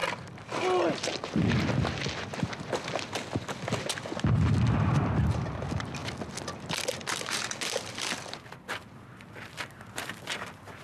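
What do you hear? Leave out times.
A series of thuds, knocks and clattering impacts.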